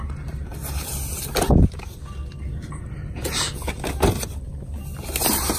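A low, steady background hum with a few rustles and bumps of handling. The loudest is a single knock about one and a half seconds in.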